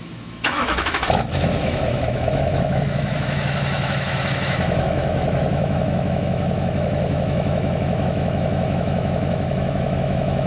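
2004 Duramax LLY 6.6-litre V8 turbodiesel starting up about half a second in, heard at the 6-inch Sinister Diesel AR-15 exhaust tip, then settling into a steady idle. A hiss rides on top of the engine at first and fades out around four and a half seconds in.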